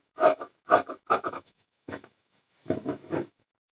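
Tailor's scissors snipping through blouse cloth: a run of about nine short cuts, roughly two a second, with a brief pause a little after two seconds in.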